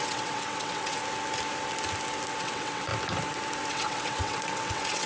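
Diced onions sizzling gently in a frying pan on an induction cooktop, with many small crackles, while a plastic bag of frozen mixed vegetables is torn open and rustled. A thin steady whine sits under it, and a sharper click comes a little before three and a half seconds in.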